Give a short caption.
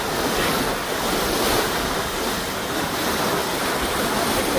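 Wind and water rushing around a sailing ship under way, an even noise of waves and wind.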